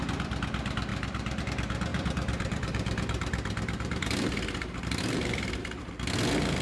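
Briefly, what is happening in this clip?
2007 Yamaha V-Star 1300's liquid-cooled V-twin running at idle.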